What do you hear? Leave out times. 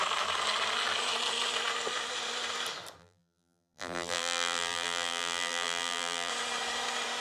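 Ninja Blast Max cordless portable blender crushing frozen fruit with liquid on its Crush program.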